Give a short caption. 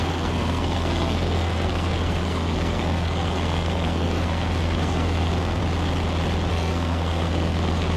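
Single-engine piston light airplane in cruise, heard from inside the cabin: a loud, steady engine and propeller drone with a strong low hum over a constant rushing noise.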